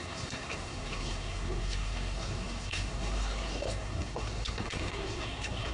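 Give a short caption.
A metal spoon clinking against a ceramic soup bowl a few times during eating, with chickens clucking in the background.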